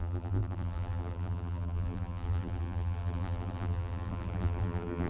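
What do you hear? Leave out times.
Small outboard motor running steadily, driving a punt across open water.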